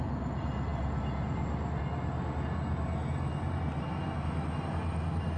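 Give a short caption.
Diesel locomotive of a commuter train, a MotivePower MP32PH-Q, running with a steady low drone that grows stronger as the train draws closer.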